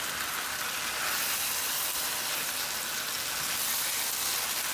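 Marinated meat sizzling loudly in hot oil in a pot as it is stirred with a spatula: a steady hiss that starts suddenly and cuts off suddenly near the end.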